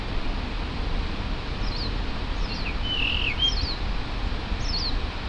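Male blue rock thrush calling: a series of short, high notes that fall in pitch, roughly one a second, with a brief lower warbled phrase about halfway through, over a steady low rumble.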